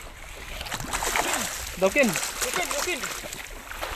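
Shallow seawater splashing and sloshing as someone wades through it. A voice speaks briefly around the middle.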